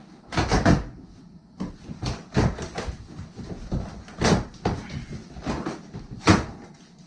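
Cardboard box and packing being handled as a portable generator is unpacked: a run of rustles, scrapes and knocks, loudest about half a second in, at about four and a half seconds and at about six and a half seconds.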